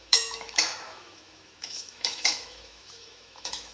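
Steel ladle clinking against a stainless-steel pot of dal as it is stirred: several sharp metallic clinks, the loudest about a third of a second in with a brief ring.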